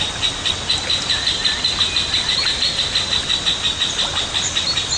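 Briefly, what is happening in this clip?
Birds calling and singing.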